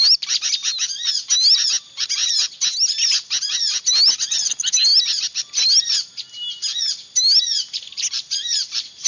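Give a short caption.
A dense, noisy chorus of many small birds chirping and calling over one another without a pause, from a bird-lure recording used to draw in small birds. The calls are high and quick.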